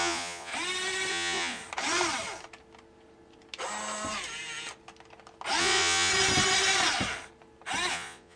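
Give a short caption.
Small electric gear motors of a HuiNa 1550 1/12-scale RC excavator whining in several separate bursts as it drives and turns on its tracks.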